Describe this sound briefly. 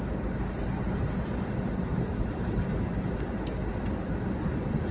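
City traffic heard from a moving vehicle.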